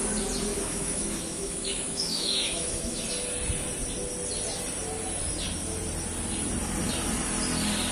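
Birds chirping now and then, short falling chirps, over a steady low background hum.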